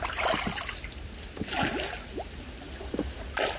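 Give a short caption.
Irregular small splashes and drips of water around a small wooden boat on a canal, the sounds of a net being worked from the boat.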